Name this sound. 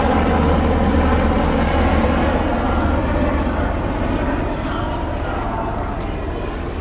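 engine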